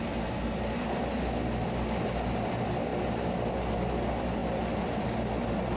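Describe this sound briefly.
De Havilland Canada DHC-6 Twin Otter seaplane's turboprop engines running at low power as it taxis on the water, heard from inside the cabin: a loud steady drone with a faint high whine above it.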